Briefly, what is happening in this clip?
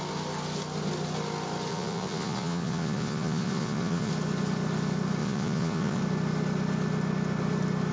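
Grillo G131 walk-behind tractor's 18 HP Vanguard V-twin engine running steadily at speed under load, driving a Caravaggi BIO 150 chipper shredder.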